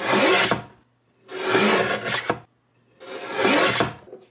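Sliding-blade paper trimmer cutting along the edge of an art print: three rasping strokes, each about a second long, with short pauses between.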